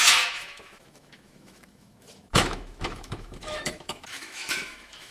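A short rushing noise, then a heavy metal door slammed shut about two seconds in with a low boom, followed by a run of smaller knocks and rattles, typical of a livestock lorry's door being closed after loading.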